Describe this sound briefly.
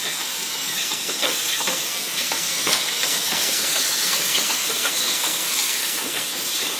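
Aspinall Pug no. 11243, a small 0-4-0 saddle-tank steam locomotive, moving slowly with steam hissing steadily and irregular clicks and rattles from its wheels and train.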